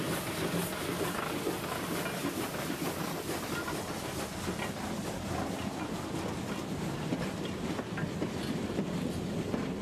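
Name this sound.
steam train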